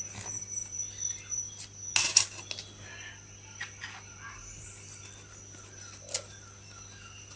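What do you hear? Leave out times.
Soft handling sounds of spreading strips and pins being worked on a styrofoam board: scattered light clicks and rustles.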